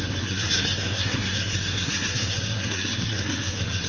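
Diesel-electric locomotive engine of an AGE-30 class locomotive running with a steady low drone, heard close up from alongside the locomotive as the train rolls slowly.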